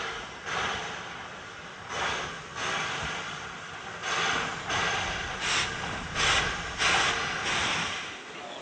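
LBSCR Terrier 0-6-0T steam tank engine chuffing slowly as it moves off. The exhaust beats come about three every two seconds, getting a little quicker and louder, with steam hissing from the open cylinder drain cocks.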